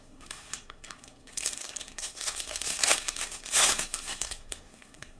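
A foil trading-card pack being torn open and its wrapper crinkled. There is a run of crackling from about one and a half seconds in to nearly four and a half seconds in.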